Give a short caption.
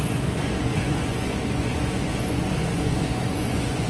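Steady machine hum over a constant rushing noise.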